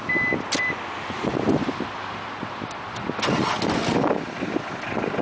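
Mitsubishi Pajero's 2.5-litre turbo diesel engine being started with the key: a dashboard warning beep sounds twice near the start, then the engine cranks and catches, running unevenly.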